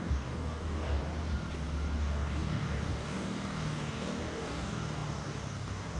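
Steady low rumble of vehicle noise, uneven in the lowest range, with no clear engine note standing out.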